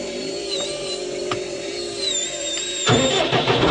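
Case IH Maxxum 145 tractor's six-cylinder diesel engine being started by remote: the starter cranks, then the engine catches about three seconds in and runs.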